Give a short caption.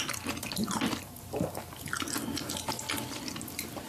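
Close-miked wet chewing of saucy tteokbokki and grilled beef brisket, full of small sticky smacks and clicks.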